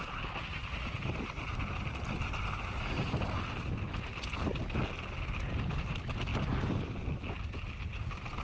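Wind buffeting the microphone: a loud, steady rush of noise with a low rumble and no distinct events.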